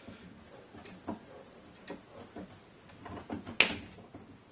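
Scattered light clicks of hand cutters working at a wire harness, with one sharp snip nearly four seconds in as a wire is cut through.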